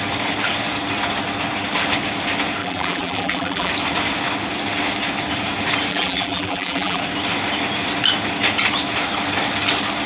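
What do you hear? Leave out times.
Eating by hand.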